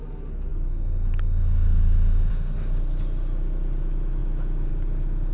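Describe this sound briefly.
Heuliez GX 127 city bus's diesel engine idling steadily at a stop, with scattered light clicks.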